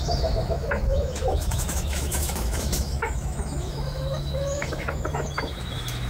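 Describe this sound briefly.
Domestic chickens clucking in a yard, with scattered high chirps and a steady low rumble underneath.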